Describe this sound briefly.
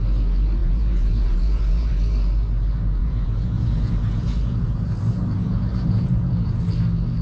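Steady low rumble of a car heard from inside the cabin: engine and road noise while driving.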